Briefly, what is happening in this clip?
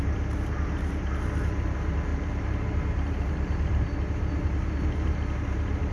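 Car engine idling steadily while it warms up in cold, snowy weather.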